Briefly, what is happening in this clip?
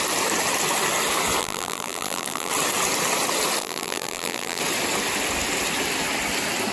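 Shallow rocky creek running over stones with a steady rushing of water.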